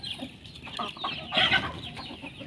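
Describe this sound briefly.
Flock of native chickens clucking, with a constant busy high chirping from the young birds over it.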